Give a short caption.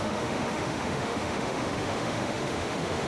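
Steady rush of a stream tumbling over rocks in rapids below a waterfall.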